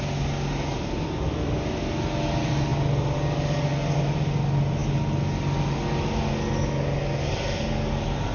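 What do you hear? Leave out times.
Heavy trucks' engines idling in a standstill traffic queue, a steady low hum.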